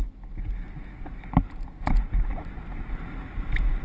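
Downhill mountain bike rolling over a dirt trail, its frame and parts rattling, with several sharp clicks and knocks over bumps, the loudest about a second and a half and two seconds in. Wind buffets the helmet-mounted camera's microphone in a low, gusty rumble.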